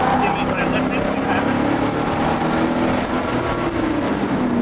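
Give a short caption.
Porsche 930 Turbo's air-cooled turbocharged flat-six running hard at track speed, heard from inside the cabin. The engine note holds steady.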